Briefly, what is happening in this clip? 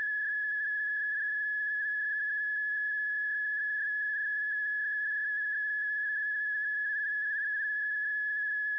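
A steady, unbroken high-pitched tone with fainter overtones, holding one pitch and level throughout.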